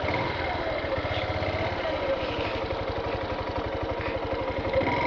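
Yamaha Factor 150's single-cylinder, air-cooled four-stroke engine running steadily at low speed. The engine note sags a little, then climbs again toward the end.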